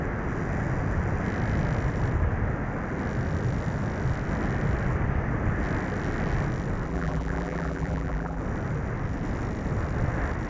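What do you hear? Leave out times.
Onboard recording of an FPV-Raptor 1600 foam model plane in flight: a steady rush of wind buffeting the camera's microphone together with the electric motor and propeller, the propeller slightly out of balance.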